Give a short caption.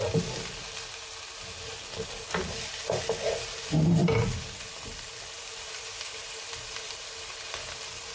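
Chopped scotch bonnet chillies, red pepper, onion and garlic sizzling gently in oil in a non-stick frying pan while a wooden spoon stirs and scrapes through them.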